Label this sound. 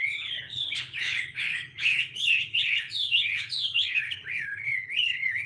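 hwamei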